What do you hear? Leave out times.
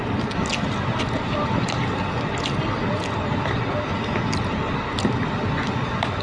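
Close-up eating sounds: a person chewing a mouthful of rice, with scattered sharp clicks as a plastic spoon scrapes and taps a plastic food container.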